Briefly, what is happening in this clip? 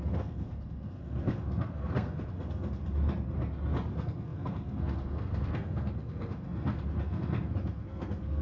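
Subway train running on the rails: a steady low rumble with the clatter of wheels over rail joints.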